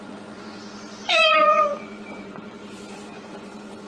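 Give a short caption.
Three short meows, each sliding down in pitch.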